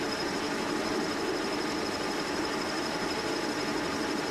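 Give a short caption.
Brown & Sharpe No. 2 horizontal milling machine running steadily, its arbor-mounted cutter milling a hard, old cast-iron crank handle, with a thin high whine over the steady machine noise.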